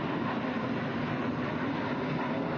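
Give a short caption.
Jet engines of a formation of military jets passing overhead, a loud steady noise throughout, with people talking nearby.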